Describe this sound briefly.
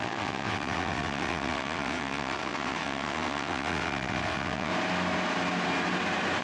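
A Class 142 Pacer diesel multiple unit drawing into the platform, its underfloor diesel engine giving a steady drone over wheel and rail noise.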